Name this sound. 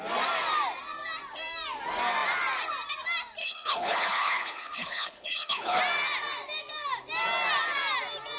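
children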